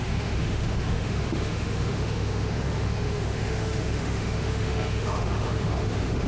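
A steady low rumble with a constant hum. Faint, distant voices come in toward the end.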